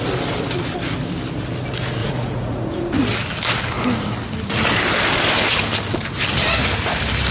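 Rustling of cucumber leaves and vines as gloved hands push through them, loudest about five seconds in, with a sharp click a little before that.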